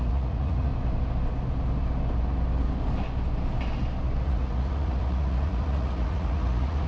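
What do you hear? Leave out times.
Cabin noise on the upper deck of a Scania Fencer F1 double-decker bus: a steady low drone from the engine and running gear.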